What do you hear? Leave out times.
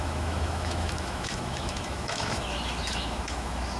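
Small birds chirping in short, high notes, on and off through the back two-thirds, over a low steady hum.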